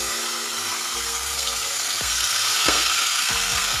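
Water-thinned spice paste sizzling steadily in hot oil in a kadai as it is spooned in.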